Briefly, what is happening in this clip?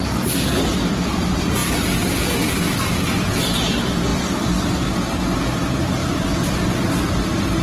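Rotary-table high-frequency plastic welding machine running with a steady hum, with several hisses of air.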